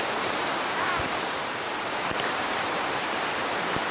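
A steady, even rushing noise with no breaks.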